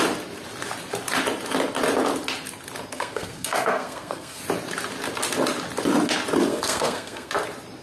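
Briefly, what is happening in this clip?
Handling noise of unpotting a potted alocasia: irregular scratchy rustles and light clicks as the plastic nursery pot is worked and the root ball, with its soil, is pulled out.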